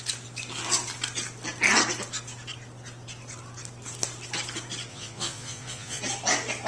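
Two longcoat chihuahua puppies playing: short breathy puppy noises, the loudest about one and a half seconds in, with scattered light clicks and scuffles.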